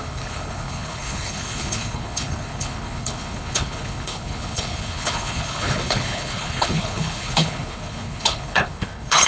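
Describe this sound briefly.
Scania dump truck's diesel engine idling with a steady low rumble.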